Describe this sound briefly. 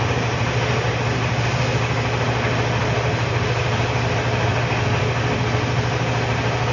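Electric-motor-driven 200 kg horizontal feed mixer running with a steady hum while mixed duck feed pours out of its discharge chute into a sack.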